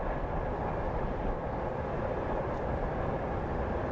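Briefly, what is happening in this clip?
2M62U diesel locomotive section working hard under a heavy load, with the steady drone of its two-stroke 14D40 diesel engine heard from afar.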